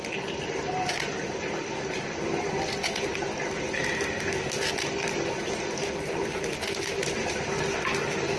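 Kitchen knife cutting through a handful of fresh coriander held in the hand, the blade drawn against the thumb: scattered short, sharp snips about a second or two apart, with leaves dropping onto a steel plate.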